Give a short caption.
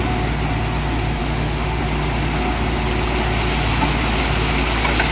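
Diesel engine of a grab-dredging crane running steadily as its clamshell grab is hoisted out of the water, muddy water pouring and splashing off the grab.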